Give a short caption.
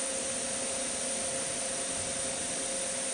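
Steady hum and whir of an inverter MIG welding machine's cooling fan, idling with no arc struck, with a faint high whine above it.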